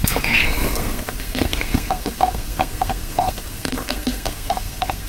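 Fingernails tapping on objects in irregular light taps, some giving a short ringing tone.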